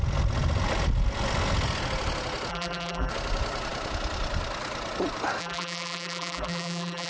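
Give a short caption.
Motorcycle engine running at low road speed, with wind rumbling on the microphone.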